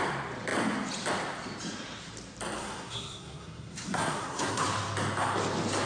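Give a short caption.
Table tennis ball bouncing and being struck: a run of sharp, irregular clicks of the ball off the table and the rubber paddles.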